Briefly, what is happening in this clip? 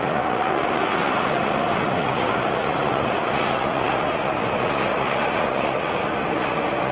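Boeing 787-8 Dreamliner's jet engines running with a steady whine over a roar.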